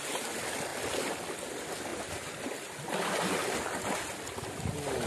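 Small sea waves washing at a rocky shoreline, a steady hiss of moving water.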